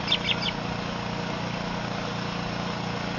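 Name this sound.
bird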